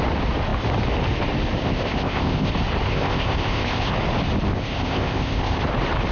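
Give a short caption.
Running noise of an ICF-built EMU local train at speed, heard at an open window: a steady rumble of wheels on rails, with wind on the microphone.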